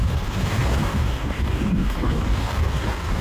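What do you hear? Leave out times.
Small wind-driven waves lapping and splashing over the stones of a rocky lake shore, with wind buffeting the microphone in a steady low rumble.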